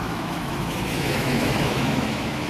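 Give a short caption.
Road traffic on a wet road.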